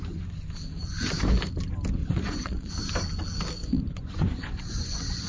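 Boat engine running steadily under a thin high buzz, with one loud knock about one and a half seconds in.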